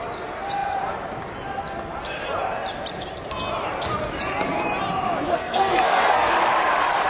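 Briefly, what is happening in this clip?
Basketball game sound in an arena: a ball bouncing on the court amid crowd noise and voices.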